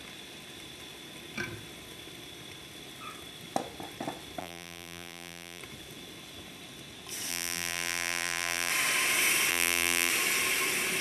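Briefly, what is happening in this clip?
Masala paste sizzling gently in hot ghee in an aluminium pot.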